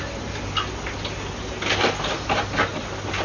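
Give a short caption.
Milk poured from a plastic bottle into a glass mixing bowl, faintly.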